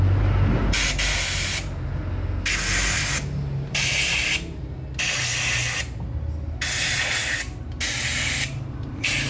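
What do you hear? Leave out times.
Compressed air blown through a hose nozzle into the cylinder-head bolt holes of a 2L engine block, clearing out loosened dirt and rust from the threads.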